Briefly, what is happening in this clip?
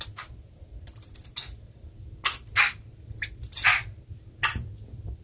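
Soft, irregular clicks and taps of a thin plastic candy-kit mould tray being handled while water is added to it.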